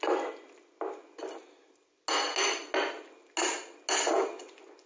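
A utensil stirring chicken pieces in a mixing bowl, coating them in cornstarch and breading mix: about seven short, irregular scrapes and clinks against the bowl.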